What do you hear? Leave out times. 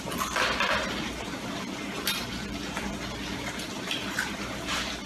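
Metal spoon scraping and clinking against a cooking pot as gravy is stirred and spooned over the fish: scattered short knocks and scrapes, over a faint steady low hum.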